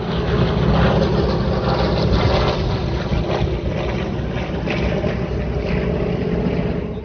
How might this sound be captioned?
Sound effects > Vehicles
AEROMil-CU VF17 Fighter Squadron Pass By Nicholas Judy TDC
A VF-17 fighter squadron passing by. Recorded at the Military Aviation Museum at Virginia Beach in Summer 2021.